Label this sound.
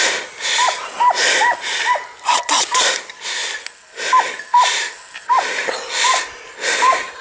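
dog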